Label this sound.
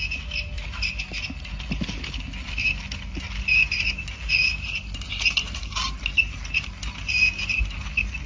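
toy robot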